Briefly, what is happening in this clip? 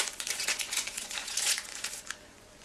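Thin clear plastic parts bag crinkling and rustling in the hands as it is opened, in irregular bursts of crackle.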